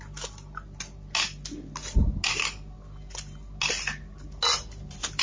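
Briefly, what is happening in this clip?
Close-up eating sounds of noodles being slurped and chewed.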